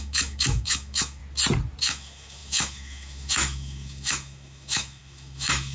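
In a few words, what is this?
fingerboard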